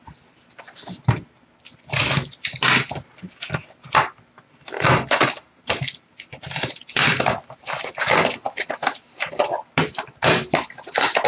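A small cardboard box being handled and opened, set down on a glass counter: a run of irregular sharp clicks, taps and scuffs.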